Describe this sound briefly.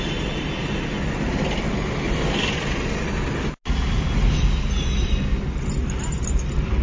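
Inside a moving car.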